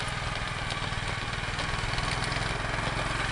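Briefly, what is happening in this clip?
Small 13 hp four-stroke single-cylinder engine of a prototype snowmobile running under way.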